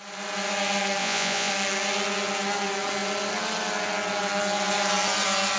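Quadcopter drone hovering overhead: the steady buzzing whine of its propellers, fading in at the start and holding level with a slight wobble in pitch.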